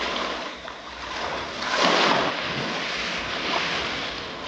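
Sea waves washing in a steady hiss, swelling to a louder surge about one and a half seconds in, with some wind on the microphone.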